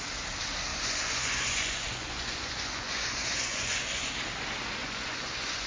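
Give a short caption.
Steady rain falling on a flooded street.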